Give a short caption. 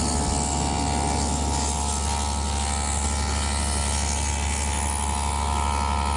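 Table saw with a stacked dado head cutter running with a steady low hum.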